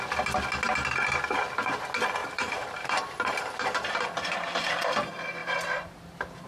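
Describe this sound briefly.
Blanched almonds clattering in a dry metal frying pan as they are stirred and tossed while roasting, in several long bursts of rapid clicking, with the pan ringing.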